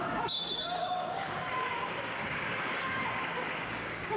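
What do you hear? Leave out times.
Basketball bouncing on a hardwood gym floor during play, among a steady hubbub of shouting players and spectators that echoes around the gymnasium.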